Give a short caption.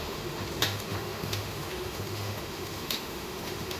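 A steel ladle stirring in a steel pan of curry, with a few sharp clinks against the metal.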